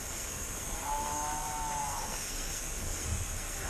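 One drawn-out animal call lasting about a second and a half, its pitch arching slightly up and then down.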